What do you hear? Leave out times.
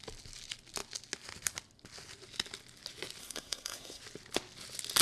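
Plastic bubble wrap being handled and pulled off a small cardboard box: continuous irregular crinkling and crackling.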